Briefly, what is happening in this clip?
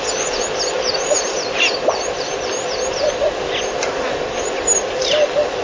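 Several wild birds calling: quick runs of high, falling chirps and scattered single calls, over a steady low hum.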